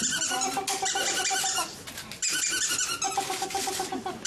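A squeaky toy squeezed over and over, giving two runs of rapid, buzzy squeaks with a short break about halfway.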